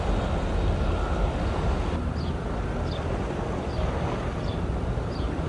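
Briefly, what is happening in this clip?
Outdoor wind buffeting the microphone, heard as a steady low rumble and hiss.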